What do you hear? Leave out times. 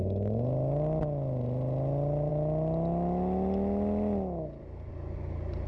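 A 2008 Audi S6's 5.2-litre V10 with a partially resonated Milltek exhaust pulls hard under acceleration.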